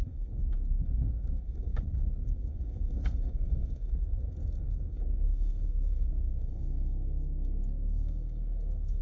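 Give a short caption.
Car cabin noise while driving: a steady low rumble from the engine and tyres, with frequent small rattles and clicks from inside the car.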